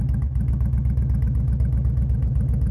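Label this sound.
motorcycle engine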